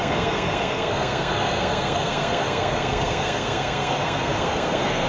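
Steady outdoor city background noise: a continuous, even rumble with no distinct events.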